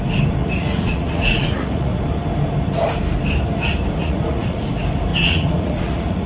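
Trays of biscuits being handled on a stainless-steel worktable: light scrapes, rubs and small ticks, a few louder scrapes among them, over a steady background hum.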